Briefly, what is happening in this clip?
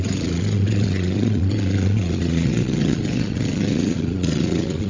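Small lawn mower engine running steadily as a walk-behind mower cuts grass, its hum rising and falling slightly in pitch, with scattered short clicks.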